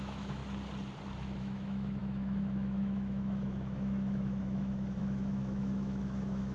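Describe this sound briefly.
Outboard motor of a small boat running steadily under way, with water rushing past the hull.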